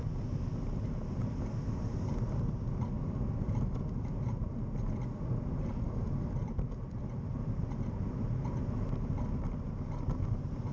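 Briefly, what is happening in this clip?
Steady low rumble of wind and road noise at a bicycle-mounted camera's microphone while riding in city traffic.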